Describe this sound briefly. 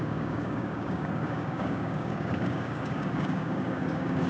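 Steady ride noise of a road vehicle travelling at speed, heard from inside.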